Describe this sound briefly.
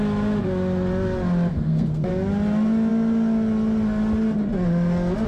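Onboard sound of a drift car at full attack.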